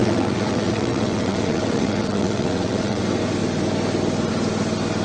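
Small engine running at a steady speed as the vehicle carrying it drives along, an even hum under a loud, constant rushing noise. It cuts in abruptly at the start.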